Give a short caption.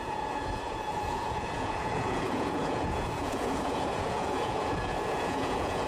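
Duronto Express coaches rushing past at speed behind a WAP5 electric locomotive: a steady rush of wheels on rail with clickety-clack over the rail joints.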